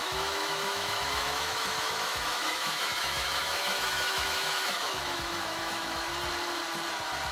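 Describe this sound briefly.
Small PWM speed-controlled DC motor spinning a drill chuck and spool, winding enamelled copper wire, with a steady whine.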